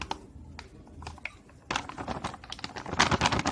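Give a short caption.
A plastic spice packet crinkling and rustling as red chilli powder is tipped from it into a steel measuring cup.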